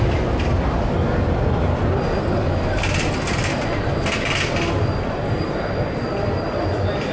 people partying on the street during the opening of a new bar
the city, the country & me: june 27, 2010